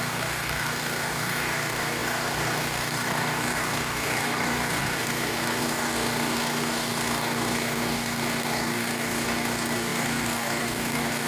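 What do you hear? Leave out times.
Small gasoline engine of a Champion 37-ton log-splitter-type tire doubling machine, running steadily.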